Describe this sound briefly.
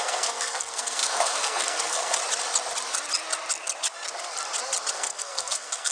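Clear plastic tape being pulled off its roll and wound tightly around a cable splice: a continuous crackling rasp made of many rapid clicks.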